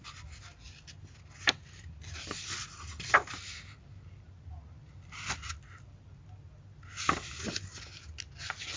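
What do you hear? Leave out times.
Pages of a paperback picture book being handled and turned, with dry paper rustling coming in several separate bouts and a few sharp crinkles and ticks in between.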